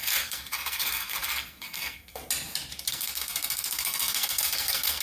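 Slide of a Suzuki Sirius bass chromatic harmonica rattling in quick light clicks as it is worked up and down between the mouthpiece and the comb, with a short pause about halfway through. The rattle is the "goopy slop" of too much clearance between the underside of the mouthpiece and the top of the comb.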